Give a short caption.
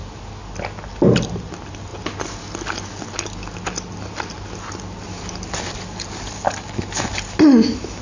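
Close-miked chewing of a mouthful of sushi roll: wet mouth clicks and squelches as the rice and fish are bitten and chewed, with a few louder mouth sounds.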